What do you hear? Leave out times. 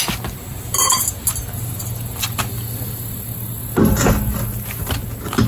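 Scattered metallic clicks and clinks of a car wheel and its lug nuts being fitted and threaded on by hand.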